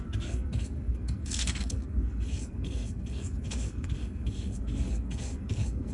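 Bristle brush spreading PVA glue over a paper cut-out, a run of short scratchy strokes about three a second, one stronger stroke about one and a half seconds in.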